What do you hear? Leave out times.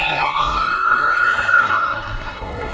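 Emergency vehicle siren.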